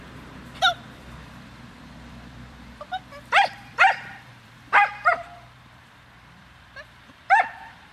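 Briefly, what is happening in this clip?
Small dog barking in sharp, high-pitched barks.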